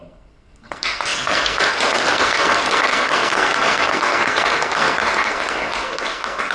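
Audience applauding with many hand claps, starting about half a second in and dying away near the end.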